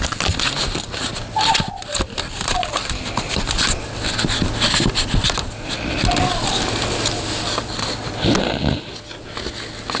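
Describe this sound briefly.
Close handling noise: paper and fabric rustling and crinkling against the microphone, with many scattered sharp clicks and taps.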